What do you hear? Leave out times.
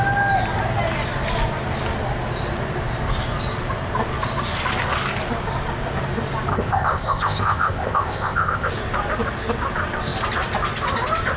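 Distant domestic chickens.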